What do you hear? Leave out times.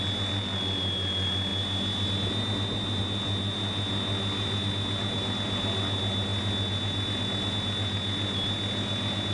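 TBS Discovery quadcopter's 400kv electric motors and 15-inch propellers running steadily in a hover, heard from the camera on board: a steady low drone with a thin, high electric whine over it.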